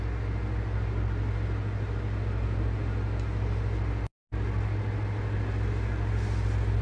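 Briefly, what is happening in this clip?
A steady low hum, strongest in the bass, that breaks off briefly a few times.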